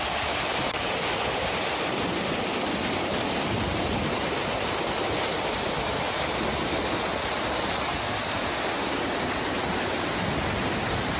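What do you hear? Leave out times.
Water gushing out of a concrete outlet channel and pouring into a lake as churning white water.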